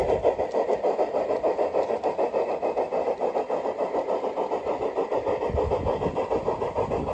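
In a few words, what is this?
model locomotive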